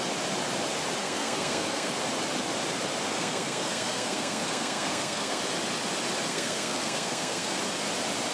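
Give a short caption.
Chōshi Ōtaki waterfall: a wide curtain of water crashing into its plunge pool, a loud, steady rushing.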